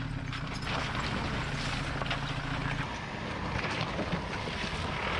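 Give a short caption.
Old-model Mahindra Thar's diesel engine running as the jeep crawls through a muddy, water-filled rut.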